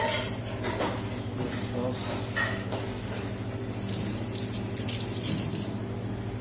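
Oil poured from a bottle into a steel pot, with sharp clinks and knocks of glass and metal near the start and again about two seconds in, over a steady low hum. A rustle of cloth follows as the phone brushes against a shirt.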